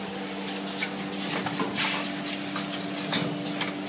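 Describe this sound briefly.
An automatic blister packaging machine running: a steady electric motor hum.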